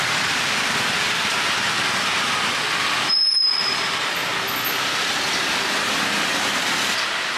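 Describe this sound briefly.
Busy street ambience: road traffic passing steadily.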